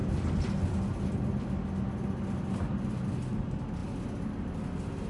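Running noise inside an Isuzu Erga city bus under way: its four-cylinder turbodiesel engine hums steadily over road and cabin noise.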